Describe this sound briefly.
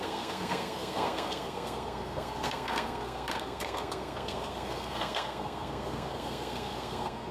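Commercial kitchen noise: a steady machine hum under frequent clatter and knocks of utensils, pans and dishes.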